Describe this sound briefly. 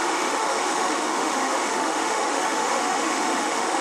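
Countertop blender running on a batch of almond milk with pitted medjool dates and vanilla.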